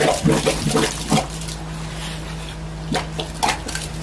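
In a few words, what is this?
bubbles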